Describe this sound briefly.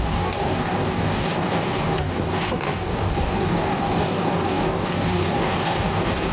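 A steady mechanical hum over a low rumble, with a few faint clicks.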